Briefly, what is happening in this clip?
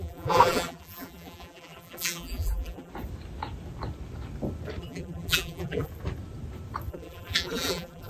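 Close-miked chewing and wet lip smacks of a man eating rice and dal, with soft squishes of his fingers mixing rice on a metal plate. The sounds come as many short, irregular clicks.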